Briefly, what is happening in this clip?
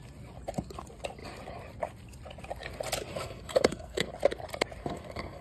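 A pit bull-type dog eating a raw meal from a metal bowl.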